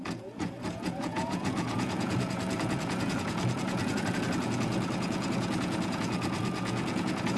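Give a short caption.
Computerized embroidery machine stitching freestanding lace.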